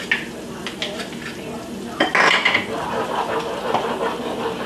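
A measuring spoon and spatula clicking and knocking against a small saucepan as chopped garlic goes in, with a louder run of taps about two and a half seconds in. After that a spatula stirs butter, onion and spices in the pan, which are just starting to sauté with a light sizzle.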